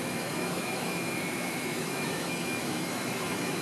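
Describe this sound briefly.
Mazak Integrex CNC multitasking machine running during 5-axis machining: a steady mechanical noise with several high whining tones from its drives.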